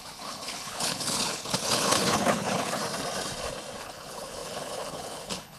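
Sled sliding fast down a snow slope: a rushing scrape over the snow that swells as it comes closer, is loudest in the middle, then dies away as the sled slows to a stop.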